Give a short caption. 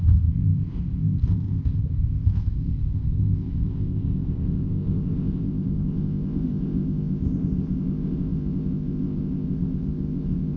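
Cabin noise of a Boeing 737-800 landing: a steady jet engine and airflow rumble.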